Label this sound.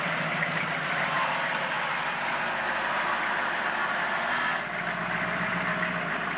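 diesel engine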